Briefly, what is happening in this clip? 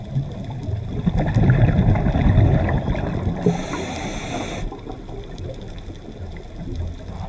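Scuba diver's breathing heard underwater through the camera.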